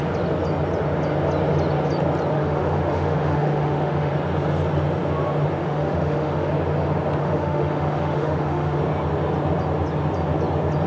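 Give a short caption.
Steady low drone of a large container ship's engine as the vessel passes.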